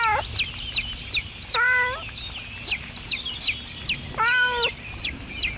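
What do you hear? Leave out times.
Baby chicks peeping.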